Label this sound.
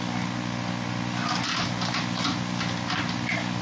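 hand tapping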